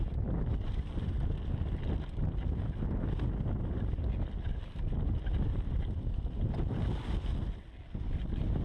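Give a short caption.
Wind buffeting the microphone over the rumble and rattle of a mountain bike descending a rough dirt trail at speed, with many short knocks as the tyres hit roots and rocks.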